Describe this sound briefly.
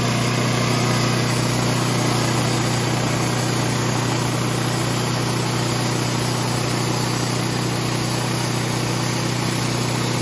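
Wood-Mizer LT28 portable band sawmill running under load, its engine holding a steady hum while the band blade cuts lengthwise through a large log.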